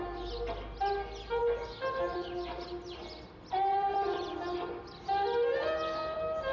Alšova, Židlochovice, Czechia - City radio announcements in Židlochovice
City radio announcement. The mayor of the town speaks to seniors because of Covid 19. He offers help. There is also a challenge when the town of Židlochovice is looking for volunteers for sewing masks. Recorded in Židlochovice, South Moravia by Tomáš Šenkyřík